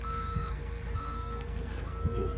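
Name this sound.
backup alarm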